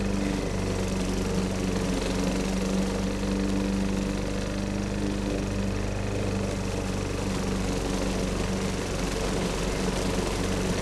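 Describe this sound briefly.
Walk-behind lawn mower running steadily while mowing over fallen leaves.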